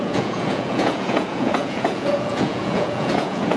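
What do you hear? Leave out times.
CTA 7000 Series 'L' rail car running along the track, with a steady rumble and the clickety-clack of wheels over rail joints.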